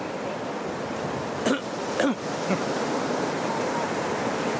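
Ocean waves breaking on the shore, a steady rush of surf. Two brief sharper sounds come about half a second apart, about two seconds in.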